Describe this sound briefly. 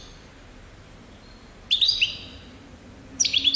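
Caged European goldfinch calling in five short bursts of quick, high, falling twittering notes.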